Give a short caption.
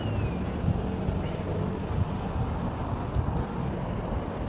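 Street traffic noise with wind on the microphone, plus two short high whistles.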